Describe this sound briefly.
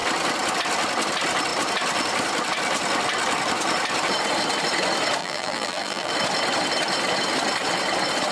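Vintage stationary engines running, with a steady, rapid knocking beat.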